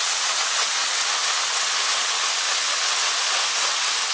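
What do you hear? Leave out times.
Waterfall pouring down a rock face and splashing onto the rocks at its foot: a steady rush of falling water that never lets up.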